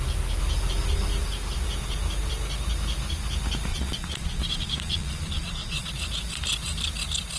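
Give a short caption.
Long-haired calico cat purring faintly, a low steady rumble.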